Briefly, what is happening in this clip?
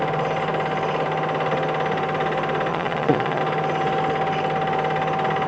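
Steady hum and hiss with a constant whine that never changes, broken only by a couple of faint clicks.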